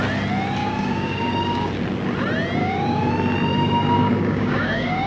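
Ship's alarm siren sounding three times, each a rising whoop that climbs and then levels off, about every two and a half seconds, over a steady low hum. It is the alarm for a landing on deck, with all hands ordered to take cover and the fire party standing by.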